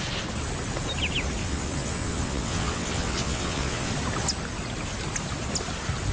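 Steady wetland ambience: a low rumble under a wash of water-like noise, with a few faint high chirps and ticks.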